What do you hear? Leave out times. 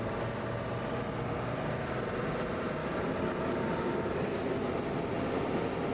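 Steady engine and road noise heard from inside the cab of an armoured military vehicle on the move.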